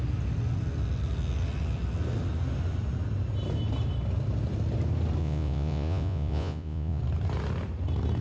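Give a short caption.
A column of motorcycles riding slowly past one after another, engines running at low revs with a deep, steady rumble, rising in revs now and then. Harley-Davidson V-twins lead the mix, with a scooter and a Ducati among them.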